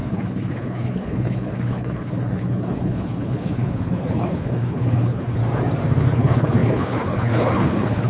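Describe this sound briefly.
Two helicopters flying overhead.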